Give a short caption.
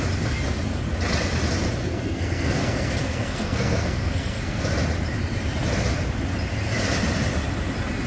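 Double-stack intermodal train's well cars rolling past: a steady heavy rumble with repeated clacks of the wheels over the rail joints.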